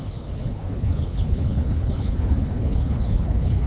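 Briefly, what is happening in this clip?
Outdoor city ambience: a steady low rumble, the loudest part, with small birds chirping over and over through it.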